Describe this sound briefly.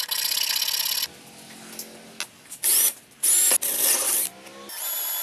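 Hand woodworking on a small hardwood block.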